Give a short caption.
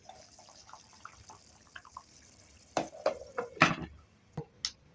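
Stew bubbling and hissing in a pot on a gas burner, with small popping blips.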